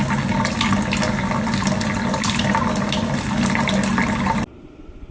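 Kitchen faucet running, a thin stream of water splashing into a stainless steel sink, with the sound cut off suddenly near the end.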